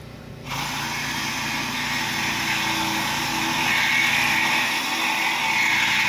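A handheld power tool cutting through a mobile home's steel frame: a harsh, steady hiss starts abruptly about half a second in and gets louder twice, first past the middle and again near the end, over a faint motor hum.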